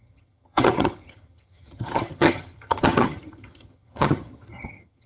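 Handling noises: about five clunks and knocks as the engine case is shifted and turned on the workbench.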